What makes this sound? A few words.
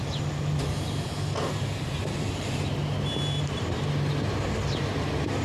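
car door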